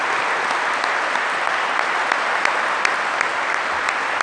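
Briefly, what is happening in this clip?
Audience applauding.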